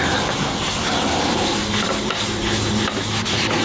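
Paper towel rubbing beeswax paste onto the outside of a poured-concrete bowl: a steady rubbing with a few faint ticks.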